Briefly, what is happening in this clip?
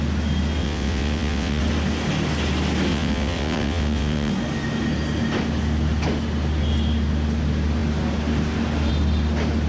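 Intercity train's LHB passenger coaches rolling past as the train pulls out of the station.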